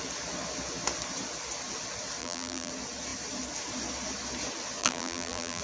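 Steady background hiss with three light clicks of hands handling a sealed card package, one near the start, one about a second in and one about four and a half seconds in.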